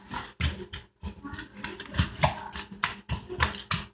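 A fork mashing boiled potatoes and eggs in a plastic bowl: irregular soft clicks and taps of the fork against the bowl, about three a second.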